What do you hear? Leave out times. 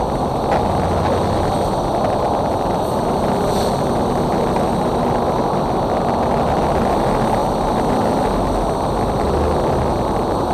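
Steady, loud rumble of a motor scooter riding in traffic, picked up by a camera mounted on the bike: wind and engine noise blended into a low roar with no clear engine pitch.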